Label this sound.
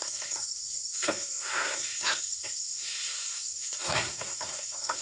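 fruit bunches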